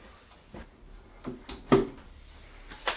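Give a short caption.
Light knocks and clatter of a laptop on its stand being set down and shifted on a wooden desktop storage rack.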